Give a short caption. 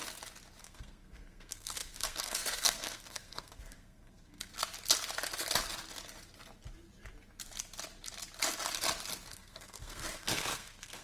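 Foil wrappers of Panini Prizm football card packs crinkling and tearing as they are ripped open by hand, in repeated bursts.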